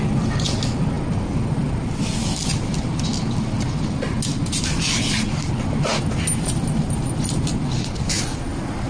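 Dogs moving about on a wooden floor: scattered light clicks and jingles from their claws and collar tags, over a steady low rumble.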